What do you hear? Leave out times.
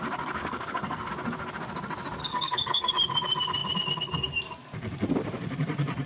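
Hand saw cutting through a small wooden block clamped in a bench vise, in fast back-and-forth strokes.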